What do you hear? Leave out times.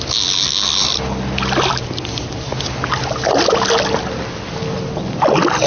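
Fly reel being wound in by hand, its clicker buzzing in several short bursts as line comes back onto the spool.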